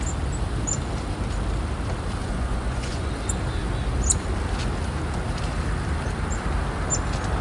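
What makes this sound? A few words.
chickadee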